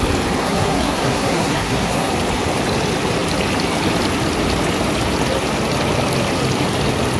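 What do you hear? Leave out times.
Stream water running steadily over rocks and a small cascade into a pool.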